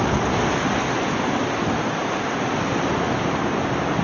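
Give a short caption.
The Santa Maria replica galleon sightseeing boat motoring past.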